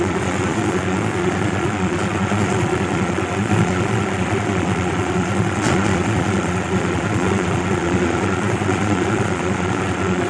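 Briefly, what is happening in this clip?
Steady low hum with a few faint steady tones over it, unchanging throughout.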